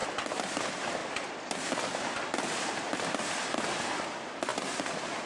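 Dense fireworks barrage: many aerial shells bursting in quick, irregular succession, sharp bangs over a continuous crackle and hiss.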